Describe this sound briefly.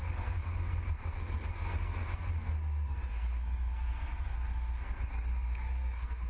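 Go-kart driven around an indoor track, heard from a camera mounted on the kart: a loud, continuous low rumble with a thin whine that rises and falls with the kart's speed through the corners.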